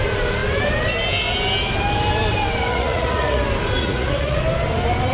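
A siren wailing, its pitch slowly rising and falling about every two to three seconds, over a steady low rumble of street traffic.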